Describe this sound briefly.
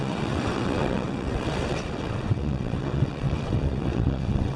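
Ocean surf breaking and washing in, with wind buffeting the microphone.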